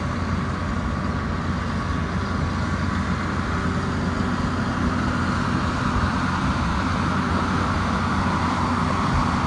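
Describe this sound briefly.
2014 RoGator RG1300 self-propelled sprayer's diesel engine running as the machine drives across the yard.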